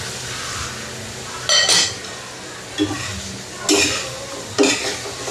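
Metal lid and spoon clattering on a cooking pan: a ringing clank about one and a half seconds in, then three sharp knocks of a metal spoon in the pan about a second apart.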